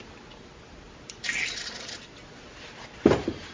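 Handling at a bench vise: a brief rustle of a paper shop towel being rubbed over a freshly tapped steel railroad-spike hook, then a short sharp knock near the end.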